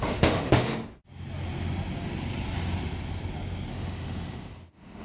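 A few sharp metal clanks near the start, then a loader auto-rickshaw's small engine running steadily as the three-wheeler drives.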